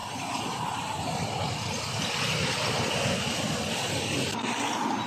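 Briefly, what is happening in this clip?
Heavy diesel trucks passing close on a highway, with engine rumble and tyre noise.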